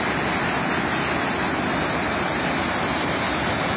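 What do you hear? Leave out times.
Water pouring through the open gates of Rawal Dam's spillway and crashing into the basin below: a loud, steady rush of water.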